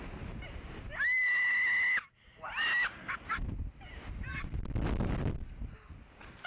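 A rider's long, steady high scream about a second in, loud enough to clip, followed by shorter shrieks and laughter, over steady rumbling wind on the microphone as the Slingshot ride flings and spins them through the air.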